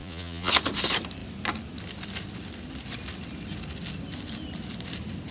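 Plastic zip-top bag crinkling and clicking as it is picked up and handled, loudest in a short cluster about half a second in, then a few scattered light ticks over a faint low background rumble.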